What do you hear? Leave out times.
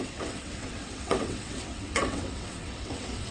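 Metal spoon stirring chunks of eggplant, plantain and potato in a metal pot, with irregular scrapes and knocks against the pot, over a faint sizzle of the vegetables sautéing in oil.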